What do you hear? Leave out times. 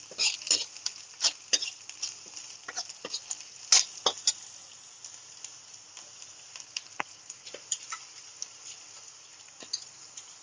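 Onion, garlic and freshly added grated ginger frying in oil in a kadai.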